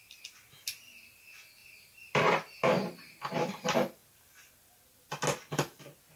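Handling clatter of small wall-mount parts and their plastic packet on the back of a flat-screen TV. A few loud knocks and scrapes come in the middle, and two sharp clicks follow near the end.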